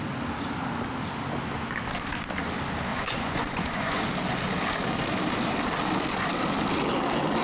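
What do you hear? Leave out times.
Skateboard wheels rolling over rough concrete, coming and going in several runs, with a few sharp clacks of the board hitting the ground.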